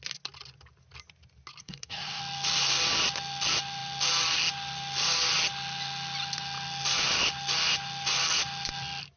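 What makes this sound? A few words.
drill press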